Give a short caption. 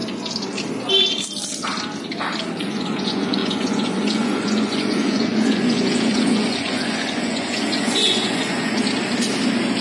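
A stone pestle grinds and stirs wet peanut sauce on a ceramic plate: continuous wet scraping and sloshing with many small clicks.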